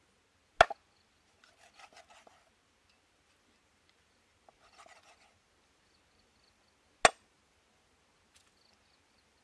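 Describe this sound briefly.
A large knife slicing through raw stingray wings on a wooden chopping board: soft scraping strokes of the blade through the flesh, with a few sharp knocks of the blade on the board.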